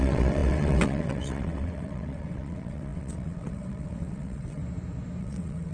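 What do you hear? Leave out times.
Rooftop air-conditioning equipment running with a steady machine hum.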